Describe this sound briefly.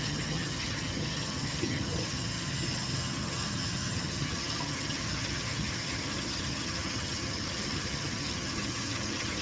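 Water running steadily from a kitchen tap into a sink, with a few faint clicks and knocks in the basin.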